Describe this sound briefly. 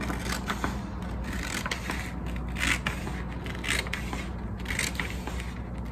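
Scissors cutting through self-adhesive dry-erase contact paper: a run of irregular short snips.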